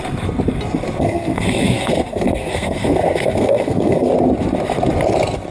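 Muffled rustling and scraping of clothing rubbing against the camera's microphone, with scattered light knocks and clicks from handling.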